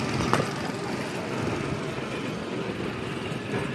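Steady outdoor background noise around a batting cage, with a single sharp knock about half a second in.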